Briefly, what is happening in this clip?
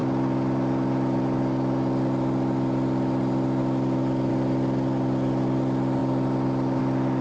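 Steady engine-and-propeller drone of a Cirrus single-engine piston airplane in cruise, heard inside the cockpit.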